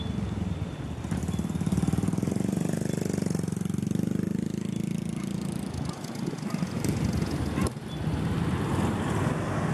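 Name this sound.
diesel locomotive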